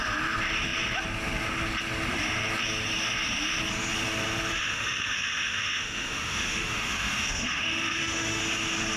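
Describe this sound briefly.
Jet ski engine running at speed, its pitch rising and falling with the throttle, under a constant rush of wind and water spray.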